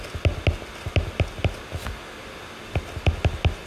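Stylus clicking and tapping on a tablet while letters are handwritten: about a dozen short, sharp clicks in two runs, one in the first second and a half and another from about three seconds in, with a pause between.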